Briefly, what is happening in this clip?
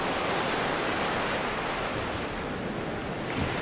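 Sea waves breaking and washing on the shore in a steady wash of surf.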